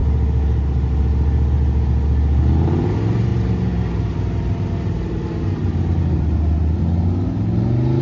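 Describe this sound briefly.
Engine of a lifted mud truck running steadily under load as it crawls through deep creek mud.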